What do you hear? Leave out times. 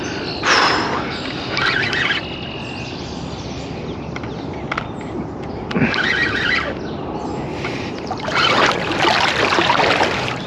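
Water splashing in short bursts as a hooked carp thrashes at the surface during the fight, over a steady outdoor rush.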